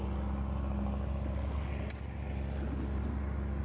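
Honda ADV150 scooter's single-cylinder engine idling steadily, with a sharp click about two seconds in.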